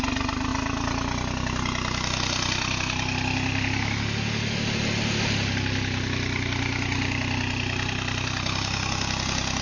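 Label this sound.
tractor engine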